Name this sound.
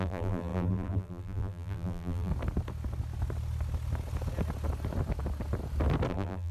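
aircraft engine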